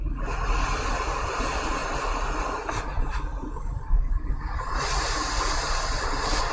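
Flux sizzling faintly as a hot soldering tip is dragged across a circuit board's solder pads to clean them. It comes in two stretches with a short pause in the middle.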